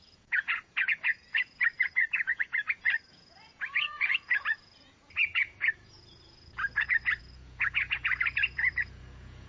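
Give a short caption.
Young yellow-vented bulbul (trucukan) singing.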